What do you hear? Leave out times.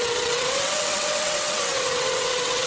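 FPV quadcopter's electric motors and propellers whining steadily, heard from the onboard camera, with the pitch dipping and rising slightly as the throttle changes, over a rush of propeller wash and air.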